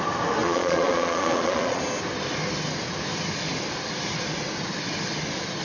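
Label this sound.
passenger train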